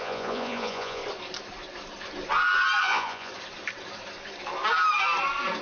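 Steady rush of running water, with two loud bird calls about two seconds apart, each lasting under a second.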